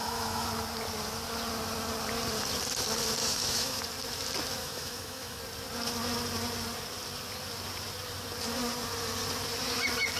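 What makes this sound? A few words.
bee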